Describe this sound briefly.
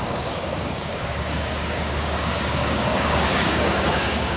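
Busy city street traffic: motor scooters, cars and trucks passing one after another.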